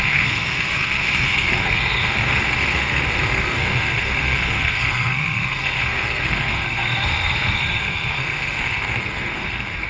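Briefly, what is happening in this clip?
Wind rushing over a GoPro camera's microphone during parachute canopy flight, a steady rush with a low rumble.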